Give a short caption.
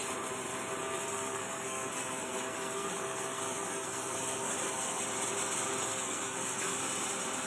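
Multy JG30 forage chopper running steadily with a constant motor hum while chopping green grass stalks fed into its hopper; the cutting noise swells briefly several times as fresh bundles go into the blades.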